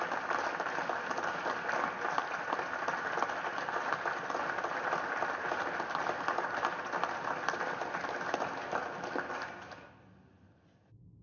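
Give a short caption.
Many people applauding together in a large hall.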